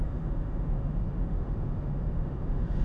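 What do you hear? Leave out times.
A car driving at road speed, heard from inside the cabin.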